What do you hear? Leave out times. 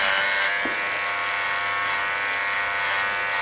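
Electric horse clippers buzzing steadily as they clip the hair on a pony's face.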